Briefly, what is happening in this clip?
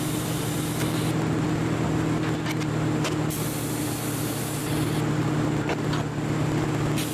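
TIG welding a stainless steel V-band flange onto stainless exhaust pipe: the welder gives a steady electrical hum under the hiss of the arc.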